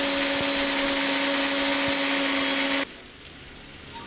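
Electric mixer grinder running, its blades grinding a dry batch of roasted dals and spices into powder, with a steady motor hum under the noise; it is switched off and stops abruptly about three seconds in.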